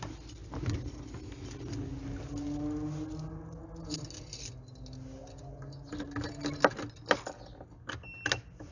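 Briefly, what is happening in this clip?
A bunch of keys jingling and clinking in irregular shakes, with many sharp metallic clicks.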